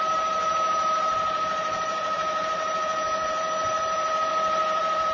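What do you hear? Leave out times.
Helicopter in flight heard from inside the cabin: a steady hum with a whine over an even hiss.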